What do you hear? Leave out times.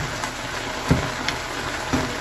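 Mushrooms and shrimp simmering in liquid in a frying pan with a faint, steady bubbling patter, and irregular soft knocks of a wooden spatula stirring against the pan.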